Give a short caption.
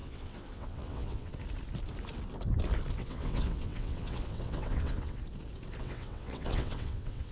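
Mountain bike descending a rocky dirt trail, heard from a rider-mounted camera: wind buffeting the microphone and a low rumble, with frequent knocks and rattles as the tyres hit stones.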